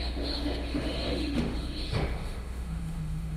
Beitou Park - Teach singing
Teach singing Taiwanese songs, Sony PCM D50 + Soundman OKM II